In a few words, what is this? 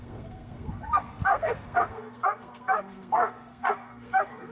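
dog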